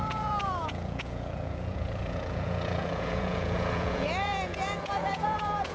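Spectators shouting drawn-out cheers of encouragement: one call near the start and a run of calls over the last couple of seconds, over a steady low drone.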